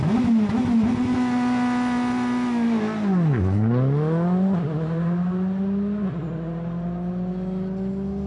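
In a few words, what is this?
rally car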